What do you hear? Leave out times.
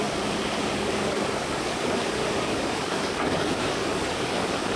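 Steady rush of river water pouring through the dam gate below a jammed barge.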